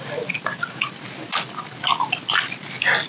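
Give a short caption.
People eating noodles: close chewing and spoons clicking and scraping on plastic plates, as many short, scattered sounds.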